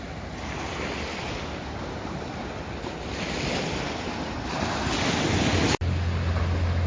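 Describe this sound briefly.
Small Atlantic waves breaking and washing up a sandy beach.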